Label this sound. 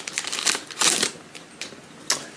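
card pack wrapper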